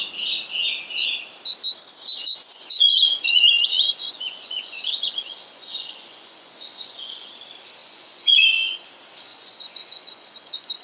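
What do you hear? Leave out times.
Songbirds singing at dusk in high, thin, varied phrases with pauses between them, among them a European robin.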